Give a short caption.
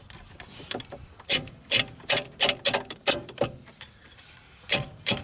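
Ferrari Dino 246's brake master cylinder being struck with a metal tool.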